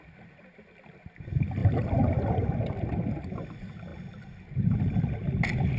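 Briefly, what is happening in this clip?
Underwater sound of a diver's breathing.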